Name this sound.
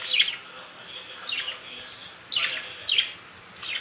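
budgerigar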